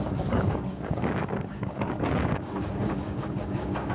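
A car being driven, heard from inside the cabin through a phone's microphone: a steady low engine hum under rough wind and road noise. A man laughs near the start.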